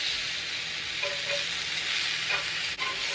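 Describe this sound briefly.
Thin chicken breasts sizzling steadily on a smoking-hot grill pan, just sprinkled with lemon juice, with a few light clicks of metal tongs moving the pieces.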